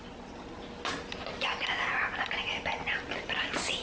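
A woman whispering close to the microphone, starting about a second in after a quiet moment.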